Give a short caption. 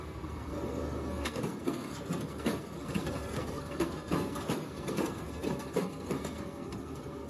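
Gleaner combine running with its grain header engaged, the reel and cutter bar turning with a loud, dense clanking and knocking. It is a really bad noise, caused by a drive chain that was not on correctly.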